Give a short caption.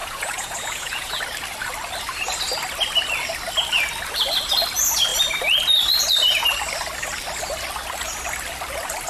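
Steady trickling of running water, like a small stream, with birds chirping over it.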